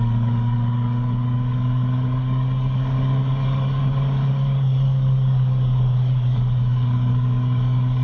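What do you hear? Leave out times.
Suzuki Bandit 650's inline-four engine running steadily while riding, its pitch rising and falling gently.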